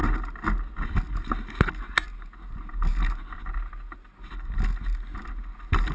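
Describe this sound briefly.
Off-road motorcycle engine running and revving along a rough dirt trail, heard from the moving bike, with frequent knocks and rattles from the bumps.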